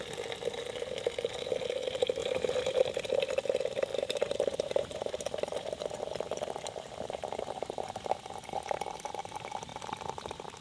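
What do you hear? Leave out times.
A few hard knocks as bricks are set down on the lid of a metal barrel smoker.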